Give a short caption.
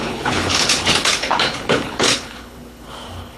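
A person moving about at a desk and sitting down in a gaming chair: a run of rustling, bumps and clicks.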